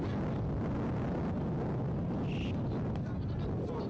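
Wind buffeting the camcorder microphone in a loud, steady rumble, with voices from the crowd underneath.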